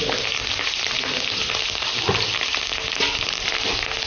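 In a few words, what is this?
frying oil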